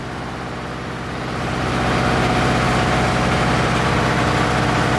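Steady hum of running factory machinery, with a rushing noise over it that swells about one and a half seconds in and then holds steady.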